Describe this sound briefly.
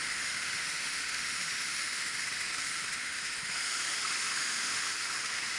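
Racing kart engine running steadily under way, heard from a helmet-mounted camera as a continuous rushing drone.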